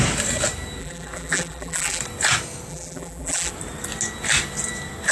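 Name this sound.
slime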